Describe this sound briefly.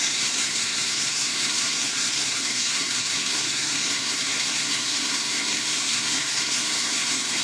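Electric blender motor running steadily while puréeing pineapple chunks with no added water.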